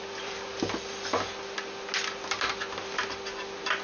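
Irregular light clicks and taps as multimeter probe tips touch a graphics card and the card is handled, about six in four seconds, over a steady electrical hum.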